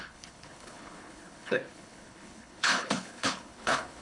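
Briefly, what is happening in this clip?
A Bengal cat standing up and batting at a man's hand.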